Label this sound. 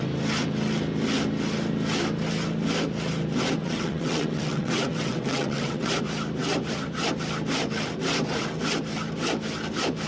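hand saw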